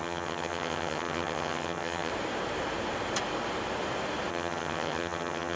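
Flight-deck noise of a Boeing 737-800 on its takeoff roll at takeoff thrust: a steady mix of CFM56 engine noise, airflow and runway rumble. A single sharp click about three seconds in.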